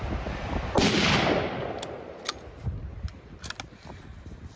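A single hunting-rifle shot about a second in, its report rolling away and fading over about a second. A few light clicks follow.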